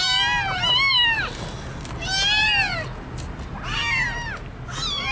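Several young kittens meowing, high-pitched cries that come in overlapping bouts about once a second.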